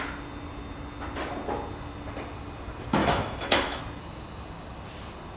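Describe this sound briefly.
Several separate knocks and clunks.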